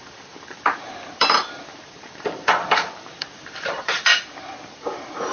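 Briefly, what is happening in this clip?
A spoon stirring stew in a stainless steel pot, knocking and scraping against the pot in irregular clinks.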